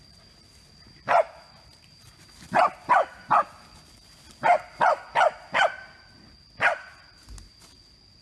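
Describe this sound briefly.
Pembroke Welsh Corgi barking.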